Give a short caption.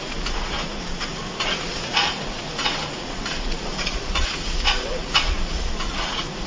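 Rice and vegetables sizzling on a hibachi steel flat-top griddle while metal spatulas scrape, chop and tap against the hot plate, giving many sharp clicks over a steady frying hiss.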